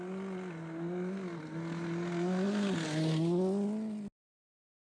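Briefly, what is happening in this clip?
Peugeot 106 engine and tyre noise heard inside the cabin while driving over rough dirt, a loud steady low drone.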